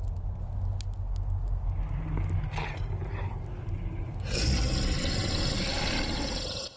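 Motorcycle riding slowly on a dirt and gravel track: a steady low engine-and-wind rumble on the camera microphone, swelling into a louder rush of noise about four and a half seconds in. It cuts off abruptly near the end.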